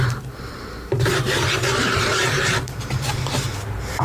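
Glue being rubbed by hand across a laser-cut plywood plate: a dry scraping rub on the wood in two stretches with a short pause between. Near the end comes a single sharp wooden knock.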